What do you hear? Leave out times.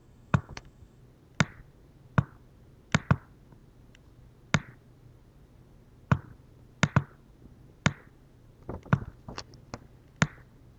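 Computer mouse clicking.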